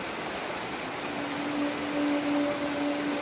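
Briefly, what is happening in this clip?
River water rushing over rocks and a flooded causeway.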